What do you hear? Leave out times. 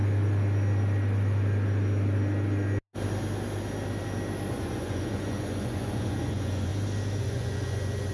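Steady machine noise of a running steam turbine-generator set and its auxiliary pumps.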